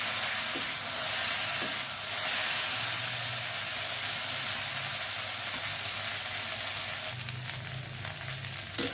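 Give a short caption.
Okra and potato bhujia sizzling steadily as it fries in oil in a metal kadhai, with a few short clicks and scrapes from the spatula stirring it against the pan. The vegetables have just started to cook through.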